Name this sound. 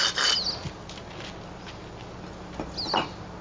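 saw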